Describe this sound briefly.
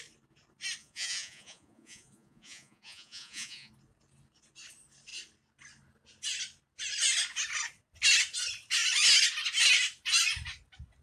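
A flock of wild parakeets giving harsh, screeching squawks.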